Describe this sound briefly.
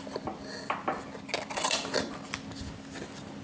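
Scissors snipping through the leaves that line a metal pot, a run of irregular cuts.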